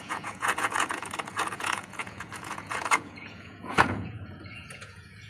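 Plastic scraping and rubbing as a washing machine's lid-lock switch and its wiring are handled, with two sharp clicks about two and a half and three and a half seconds in, the second one louder.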